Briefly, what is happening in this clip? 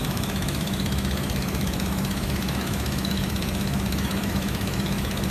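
Steady machine noise of a robotic fiber laser welding cell at work.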